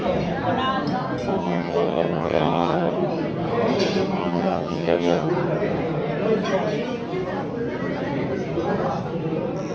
Soundscapes > Indoors
Genova Restaurant
The chaos in an italian restaurant, at prime time. Talking, guests ordering foot, new guests are arriving. "Buon giorno"